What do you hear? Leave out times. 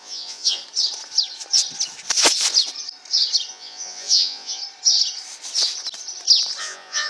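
Small birds chirping.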